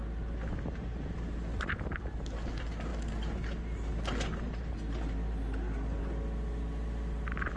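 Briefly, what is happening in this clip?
New Holland Kobelco E50.2 mini excavator's diesel engine running steadily while the boom and upper body are swung, heard from the cab.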